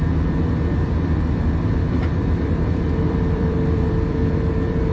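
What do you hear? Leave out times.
Jet airliner cruising, heard from inside the cabin: a steady, unchanging drone of the engines and rushing air, heaviest in the low end.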